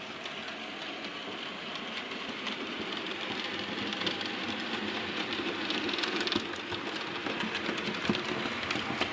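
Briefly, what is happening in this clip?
Model railway trains running on the layout: the whir of small electric locomotive motors with wheels clicking over the rail joints.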